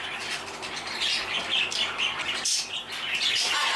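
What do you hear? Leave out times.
Blue-and-gold macaw calling with short squawks and chirps.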